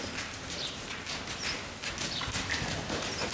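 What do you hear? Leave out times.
Hoofbeats of a ridden horse moving around an indoor arena on sand footing, a running series of strikes.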